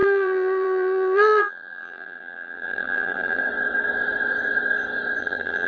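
G-scale model steam locomotive's sound unit blowing a single steam whistle of about a second and a half that lifts in pitch just before it cuts off. After it the model's running sound carries on: a steady high whine over a soft hiss.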